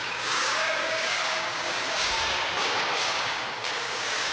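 Ice hockey game sound in a rink: a steady wash of skate and stick noise over the ice, sharp knocks of sticks, puck and boards, and shouting voices.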